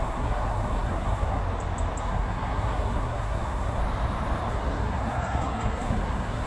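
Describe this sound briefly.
LNER K4 steam locomotive 61994 The Great Marquess approaching from a distance with its train, heard as a steady rumble.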